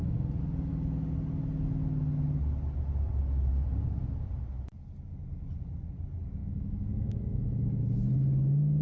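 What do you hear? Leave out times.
2022 Dodge Challenger R/T's HEMI V8 running through Dynomax Race Bullet resonators in place of the stock mufflers, with the factory resonators deleted, heard from inside the cabin. It cruises at a steady note.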